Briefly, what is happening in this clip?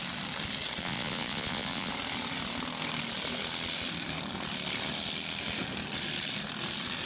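Several riding lawn mower engines running at once, a steady, unbroken engine noise.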